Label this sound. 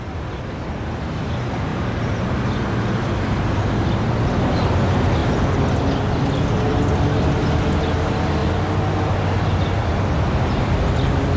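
traffic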